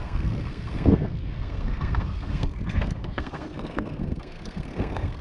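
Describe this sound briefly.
Wind buffeting the microphone of a camera worn by a mountain biker riding a rough dirt singletrack, with the bike rattling and knocking over the bumpy ground.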